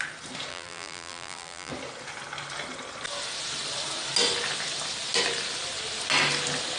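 Rice-flour fingers deep-frying in hot oil in a metal kadhai: a faint sizzle that grows louder about two and a half seconds in as they are stirred, with five sharp knocks of a metal ladle against the pan about a second apart.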